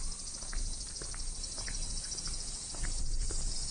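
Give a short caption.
Cicadas buzzing in the trees: a dense, steady, high-pitched chorus. Scattered light clicks sound underneath.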